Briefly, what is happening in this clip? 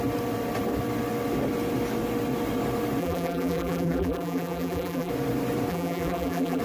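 Flashforge Adventurer 5M Pro 3D printer running mid-print: a steady whirring hum with a few constant tones, from its fans and motors, with small irregular ticks and bumps as the print head moves.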